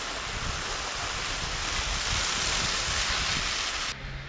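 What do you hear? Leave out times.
Wind noise on the camera microphone while riding a chairlift.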